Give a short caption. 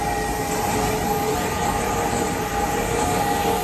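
Oxy-fuel cutting torch burning steadily as it cuts through a steel truck leaf spring: a continuous hiss with a steady tone running through it.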